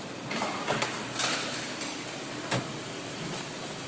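A car's glove box being opened and a tire pressure gauge taken out: a few sharp clicks and knocks, the clearest about a second in and again near three seconds, with a short rustle between them.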